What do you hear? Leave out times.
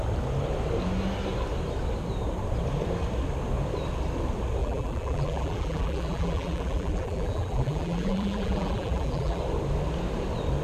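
Steady rush of moving water with a low rumble underneath.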